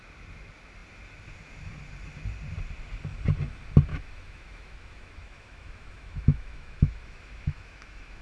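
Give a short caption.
Water rushing steadily through a small dam.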